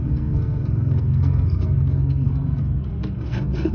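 Light knocks and rubbing of a hand moving about inside the wooden case of an ODO 368 wall clock, over a steady low hum.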